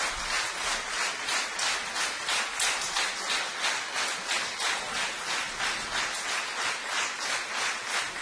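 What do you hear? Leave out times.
Concert audience applauding.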